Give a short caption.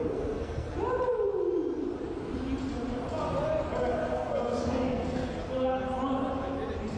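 A race announcer's voice over a PA, echoing in a gymnasium, with electric RC touring cars running on the track underneath.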